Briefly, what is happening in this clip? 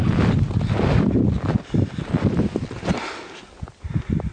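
Footsteps on a packed-snow road.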